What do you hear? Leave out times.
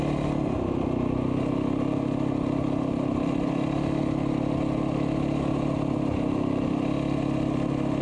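Small motorbike engine running while riding, its pitch stepping up and down with the throttle.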